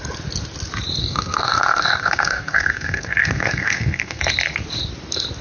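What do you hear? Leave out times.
Liquid poured from a small camping kettle into a bamboo cup.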